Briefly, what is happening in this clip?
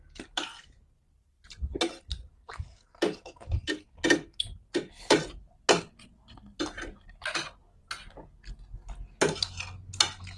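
Close-up eating of crisp panipuri and chatpate: irregular crunching and chewing, with occasional light clinks of dishes.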